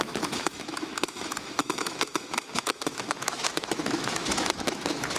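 Fireworks going off: a dense, irregular run of sharp pops and crackles.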